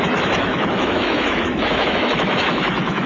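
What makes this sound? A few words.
gunfire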